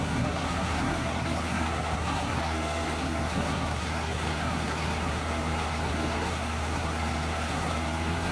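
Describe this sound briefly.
A de Havilland DHC-1 Chipmunk's four-cylinder de Havilland Gipsy Major engine idling steadily on the ground, propeller turning.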